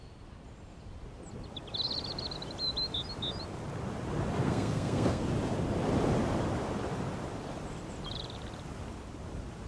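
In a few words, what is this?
waves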